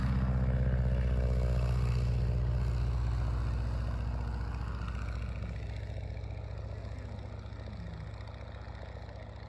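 Biplane's radial engine at full power on its takeoff run, passing close with its pitch dropping, then fading steadily as the plane climbs away.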